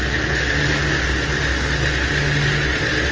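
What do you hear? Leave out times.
Steady sizzling of food frying in a pan.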